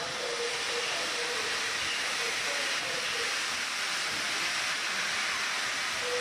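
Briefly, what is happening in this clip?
Pt47 steam locomotive standing and venting steam with a steady, loud hiss.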